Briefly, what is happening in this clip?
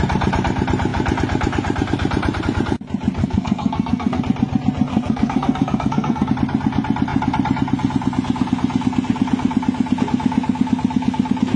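Power tiller's single-cylinder diesel engine running steadily with a fast, even chugging.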